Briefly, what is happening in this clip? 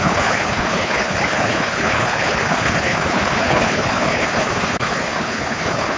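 Steady outdoor background noise.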